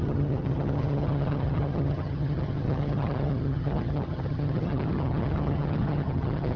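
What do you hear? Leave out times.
Wind rushing over the microphone of a motorcycle-mounted camera at road speed, over the low steady hum of the motorcycle's engine.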